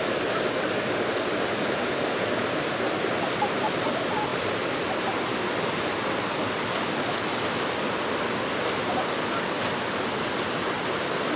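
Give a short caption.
Steady rushing of a small waterfall.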